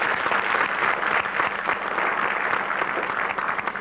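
A congregation applauding: a dense, steady round of clapping from many hands.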